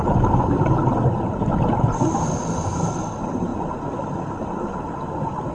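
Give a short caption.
Scuba divers' regulators heard underwater: a steady crackle and gurgle of exhaled bubbles.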